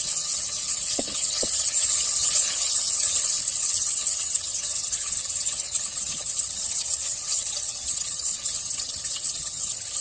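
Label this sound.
frying oil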